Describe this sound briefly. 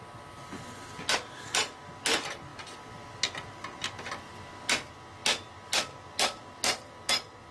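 Hand hammer striking red-hot mild steel flat bar, bending it around a ring-shaped bending jig and over the anvil horn.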